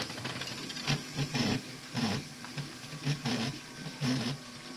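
Small electric motor of a model diesel shunter locomotive whirring steadily as it runs along the track. About nine short, uneven louder bursts come over it.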